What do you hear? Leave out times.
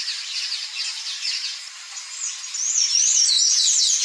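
Palm tanager singing.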